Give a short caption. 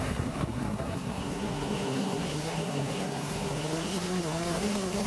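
Multirotor drone's electric motors and propellers whining, with the pitch shifting up and down as the throttle changes, over rushing air noise.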